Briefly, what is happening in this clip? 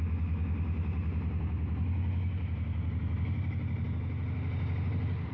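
Diesel-electric locomotive of the ZCU-30 class (a GE U30C) running under power as it draws its train out of the station, a low engine sound with a fast steady beat.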